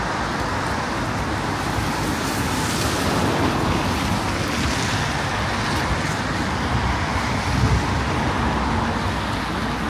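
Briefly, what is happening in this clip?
City street traffic noise.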